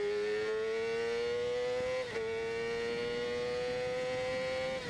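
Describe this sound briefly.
Yamaha R6's 600 cc inline-four engine running hard at high revs, heard on board with wind noise.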